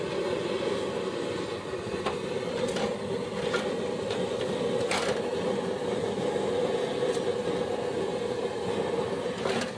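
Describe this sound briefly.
Petrol burner of an NVA Kleinküche field kitchen burning with a steady rushing noise, freshly lit.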